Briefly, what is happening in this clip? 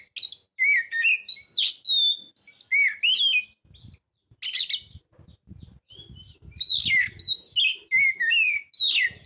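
Oriental magpie-robin (kacer) singing.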